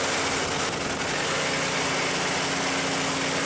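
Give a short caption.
Kohler 180 kW diesel generator set's John Deere 6081 inline-six diesel engine running steadily at a constant governed speed of about 1800 rpm.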